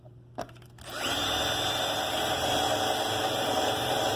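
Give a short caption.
Power drill running as its bit bores out the die-cast rivet that holds the windshield of a Lesney Matchbox toy truck: a steady whine over grinding noise.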